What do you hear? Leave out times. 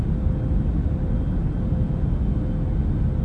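Steady airliner cabin noise in flight: a constant low rumble of engines and airflow, unchanging throughout, with a faint steady hum on top.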